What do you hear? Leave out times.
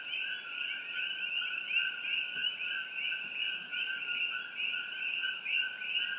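Dense chorus of many coqui frogs calling at once, their two-note "ko-kee" calls overlapping into a continuous pulsing wall of sound. A faint steady high tone sits above it.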